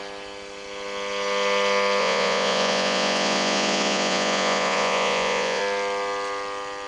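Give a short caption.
Portable AM radio tuned to medium wave, held close to an LED lamp, giving out a loud buzz with hiss. The buzz is electrical interference picked up from the LED lamp.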